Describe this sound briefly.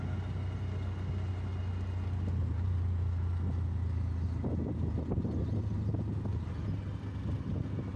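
Auto-rickshaw (tuk-tuk) engine running steadily while riding inside the open cab, with road and wind noise.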